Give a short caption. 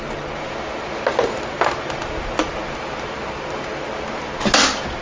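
Utility knife blade slicing through the thin plastic wall of a 2-liter soda bottle, giving a few sharp plastic clicks as the blade catches and the plastic flexes.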